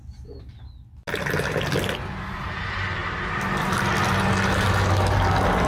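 Tea poured in a high, thin stream into small glasses, splashing and frothing as it lands. The splashing starts suddenly about half a second in and grows louder as the glasses fill.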